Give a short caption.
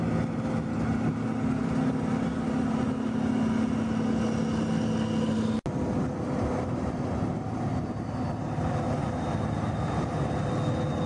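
Diesel farm machinery running steadily under load.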